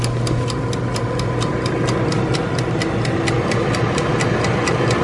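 Mechanical wind-up timer on a countertop halogen convection oven ticking steadily, about five ticks a second, with the oven's steady hum underneath as it heats.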